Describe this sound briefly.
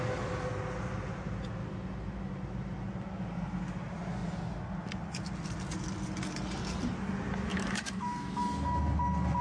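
The 1994 Cadillac Fleetwood Brougham's 5.7-litre LT1 V8 idling steadily, with a low, even hum.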